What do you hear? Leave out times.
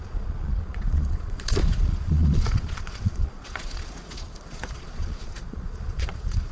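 Footsteps over dry leaves and brush with scattered sharp crunches and clicks.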